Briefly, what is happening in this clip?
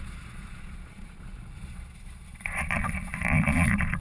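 Skis hissing and scraping over packed, groomed snow in several separate bursts as the skier turns.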